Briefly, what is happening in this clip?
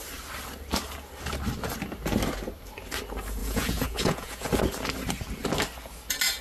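Soft rustling of suede goatskins being handled, broken by several sharp clicks and snaps.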